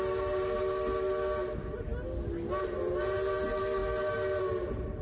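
Steam locomotive's whistle blowing two long blasts, several tones sounding together, the first ending about one and a half seconds in and the second lasting about two seconds after a short gap. Under it the train's running rumble and a hiss.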